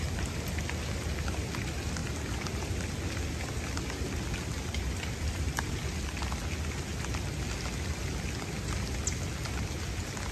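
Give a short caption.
Steady light rain falling on a lake surface and the surrounding foliage, an even patter with a few louder single drops ticking now and then.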